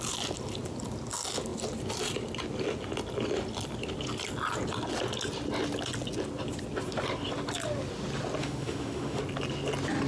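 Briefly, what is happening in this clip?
A person chewing and biting into a crispy fried hash brown, with faint, irregular crunches.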